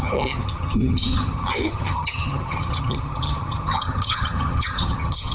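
Close-miked wet chewing and squelching as a man eats sauce-coated beef oxtail and tripe by hand, scattered smacks and squishes over a steady low hum.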